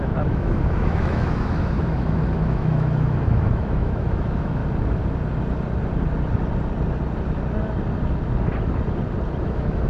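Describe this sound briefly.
Steady riding noise from a moving motorcycle.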